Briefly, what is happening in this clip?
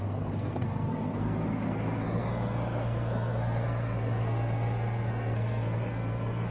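Compact track loader's diesel engine running steadily.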